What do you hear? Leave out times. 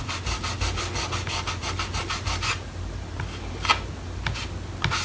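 Soft pastel being worked onto textured watercolour paper: faint scratchy strokes from a pastel stick and rubbing from fingers blending it, with small taps. A low steady hum lies underneath.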